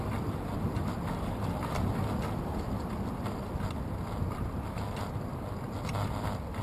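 Bicycle rolling over concrete pavement, heard through a handlebar-mounted camera: a steady low rumble of road vibration and wind on the camera, with scattered small ticks and rattles from the bike.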